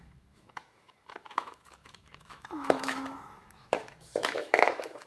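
A shiny plastic L.O.L. Surprise toy wrapper crinkling as it is handled. There are scattered clicks, then a louder burst of crinkling near the end.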